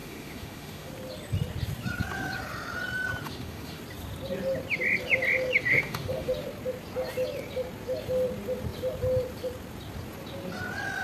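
Backyard chickens: a rooster crowing twice, about one and a half seconds in and again near the end, with a run of clucking in between and a few short high bird chirps. Soft low knocks come about one and a half seconds in.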